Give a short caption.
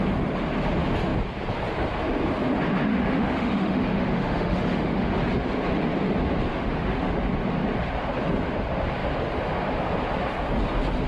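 Passenger train hauled by a Canadian-built Class M4 diesel locomotive, heard from an open carriage window as it runs fast and picks up speed: a steady, loud rumble of wheels running over the rails.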